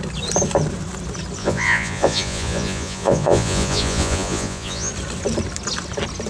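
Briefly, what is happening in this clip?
A flock of house crows feeding from clay dishes on concrete: many short, sharp taps and clicks of beaks pecking at the food and dishes.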